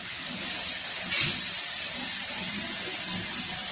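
Steady hiss of water running from a bathroom tap, with one brief louder burst of noise about one and a half seconds in.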